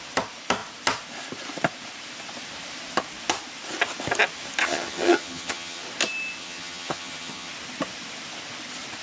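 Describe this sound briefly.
Irregular sharp knocks and clicks, a few with a brief ring, over a steady hiss and a thin, steady high-pitched whine.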